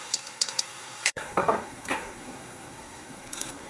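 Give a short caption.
Small metal parts of a Westernfield .22 bolt-action rifle's trigger mechanism clicking and tapping as they are fitted back together with a screwdriver.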